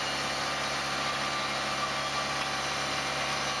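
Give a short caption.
Forklift engine running steadily while the rotating paper roll clamp attachment is worked.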